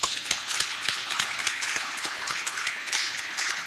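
Audience applauding: many hands clapping at once, starting suddenly and dying away soon after, with a few single claps standing out near the start.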